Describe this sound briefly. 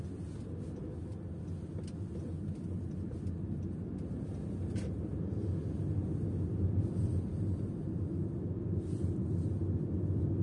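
Road and engine rumble inside a moving car's cabin.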